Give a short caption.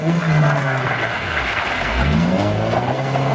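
Honda Civic rally hatchback's four-cylinder engine driven hard on a loose dirt course, revs rising and dropping back again and again through gear changes and lifts.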